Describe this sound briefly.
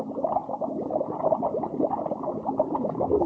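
Underwater bubbling.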